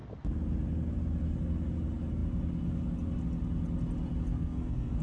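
Brief wind buffeting the microphone, then an abrupt switch about half a second in to the loud, steady drone of a van's engine and road noise heard from inside the cab while driving.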